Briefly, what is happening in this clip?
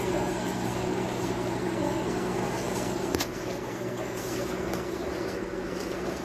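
Microwave oven running, heating water: a steady hum from its fan and magnetron.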